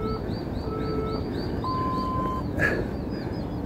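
Outdoor birdsong: small birds chirping, a quick run of short high notes repeated several times a second, with a few short steady whistled tones between them. A single harsher, louder call comes about three seconds in.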